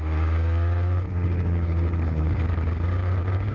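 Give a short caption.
IAME X30 Junior 125cc two-stroke kart engine running at racing speed. Its pitch climbs along each straight and drops sharply under braking.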